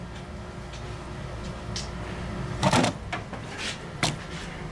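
A few short knocks and clatters of handling, the loudest about three seconds in, over a steady low hum.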